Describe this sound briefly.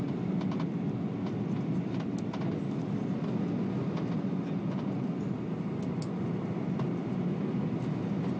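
Cabin noise of an Airbus A340-600 climbing after takeoff: the steady low roar of its four Rolls-Royce Trent 500 engines and the rushing airflow, heard from inside the cabin beside the wing.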